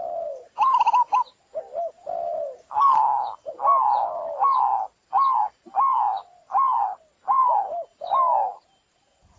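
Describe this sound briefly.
Local zebra doves (perkutut) cooing.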